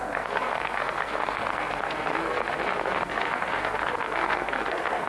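A large crowd applauding, a dense, steady clapping that holds at an even level throughout.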